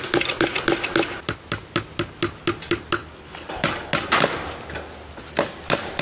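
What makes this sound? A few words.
hammer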